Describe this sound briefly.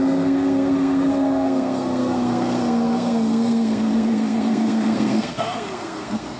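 Ford Super Duty diesel pickup's engine running hard at high revs under full load as it pulls the sled, its note holding steady with a slight rise and fall.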